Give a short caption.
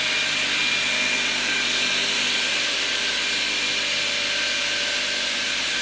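Rudolf Kleinhenz multi-blade crosscut saw running with no wood being cut: a steady whir with thin high whining tones over a low hum.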